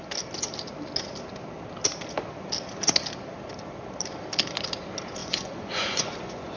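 Poker chips clicking and clacking irregularly as they are handled at the table: short, sharp clicks, sometimes in quick clusters, over a low room hush.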